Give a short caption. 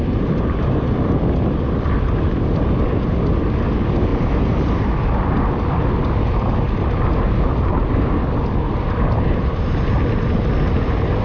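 Steady, loud rolling and wind noise of a vehicle in motion, with a constant hum underneath.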